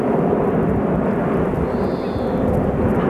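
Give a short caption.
Airbus A380's four turbofan engines passing overhead in a display turn: a steady, deep rumble of jet noise with a faint steady hum underneath.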